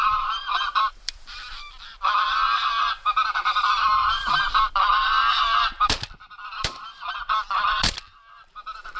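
Goose honking in a dense, steady chorus that breaks off briefly a few times. About six seconds in, three shotgun shots ring out within two seconds, the loudest sounds here, from a Browning A5 semi-automatic shotgun and a second hunter's gun.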